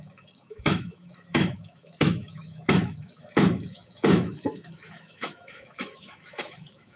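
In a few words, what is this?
parrot bathing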